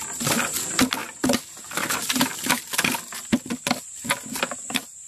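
A freshly landed parang fish flopping and slapping against the wooden plank floor of a boat: a quick, irregular run of knocks that dies away about five seconds in. A steady high insect drone carries on underneath.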